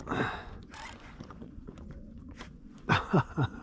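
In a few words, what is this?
human grunt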